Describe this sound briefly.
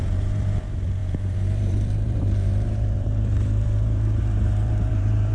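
Hangkai 6 hp two-stroke outboard motor running steadily while being broken in.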